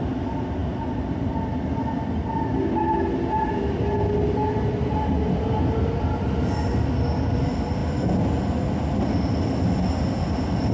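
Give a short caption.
Tōyō Rapid Railway train running through a tunnel, heard from just behind the cab: a steady rumble of wheels on rail.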